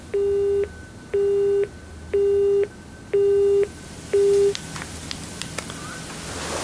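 Telephone busy tone: five short, low beeps, each about half a second long with half-second gaps, then it stops. A short breath near the end.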